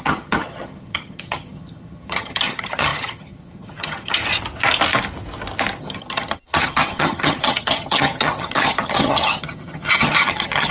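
Plastic toy tools and building pieces clicking and knocking together in irregular taps: a plastic toy hammer striking pegs in a plastic pegboard, and plastic bolts and nuts being fitted and turned. There is a brief break in the sound a little past halfway.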